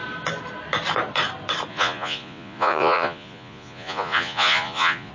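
Metal spoon stirring shaving foam and glue in a bowl: irregular scrapes and clicks of the spoon against the bowl, loudest about three seconds in.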